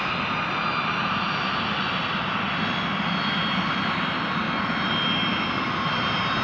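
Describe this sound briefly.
Airliner engines running with a steady high whine over a rushing noise.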